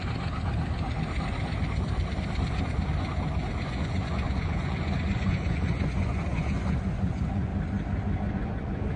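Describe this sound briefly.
HO-scale Indian Railways model trains running on a layout: a continuous locomotive engine rumble with rattling wheel-on-track noise.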